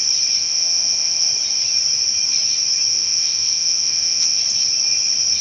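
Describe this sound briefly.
A chorus of night insects, crickets, trilling without a break in one steady high-pitched drone.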